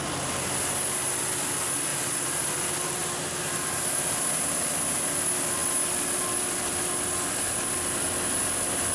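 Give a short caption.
MTU 12V4000 V12 diesel generator set running steadily at 1800 rpm under about 440 kW of load-bank load.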